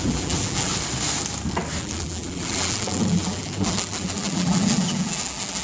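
Stone-ground flour being emptied from its packet into a bucket of water: a soft, steady pouring hiss with the rustle and crackle of the packet.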